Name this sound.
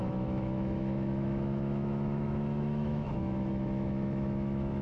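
motorcycle engine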